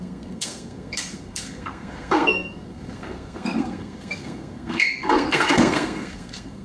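A person moving about and falling on a tiled classroom floor: scattered knocks and scuffs with a few short squeaks, then a heavy thud about five and a half seconds in as the body hits the floor.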